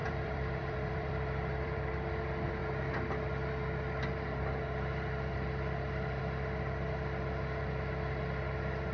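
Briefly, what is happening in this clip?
Bobcat 873 skid steer loader's diesel engine running steadily while its backhoe attachment is worked.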